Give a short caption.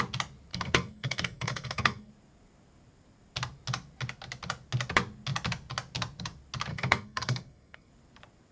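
Typing on a computer keyboard in fast runs of keystrokes.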